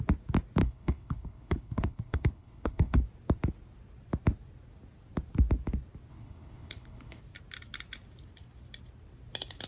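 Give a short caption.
Fingernails tapping and clicking on a clear plastic pill box, in quick runs of light, crisp clicks with short pauses between them.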